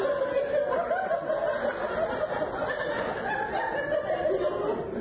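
Audience laughing, many voices together, holding steady throughout as a response to a stand-up punchline.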